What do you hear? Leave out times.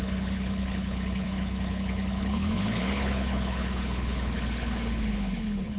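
Kubota BX23S tractor's three-cylinder diesel engine running steadily.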